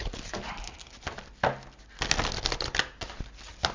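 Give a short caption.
A tarot deck being shuffled by hand, the cards bent and flicked together.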